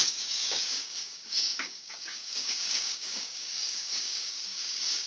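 Large plastic bag crinkling and rustling continuously as a bulky plastic baby walker is pulled out of it, with many short crackles; it dies away near the end.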